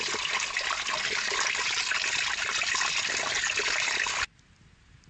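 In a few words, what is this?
spring water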